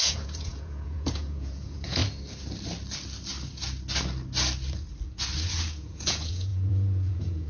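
Dry twigs snapping as they are broken by hand: one sharp crack just after the start is the loudest, followed by a run of smaller snaps and rustling as the sticks are handled and stacked.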